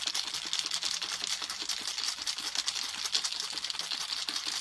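Ice cubes rattling inside a lidded glass jam jar that is being shaken hard by hand as a cocktail shaker: a fast, continuous clatter of many small knocks.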